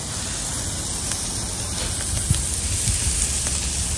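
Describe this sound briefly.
Steaks sizzling on the hot grate of a charcoal kettle grill, a steady hiss of searing meat.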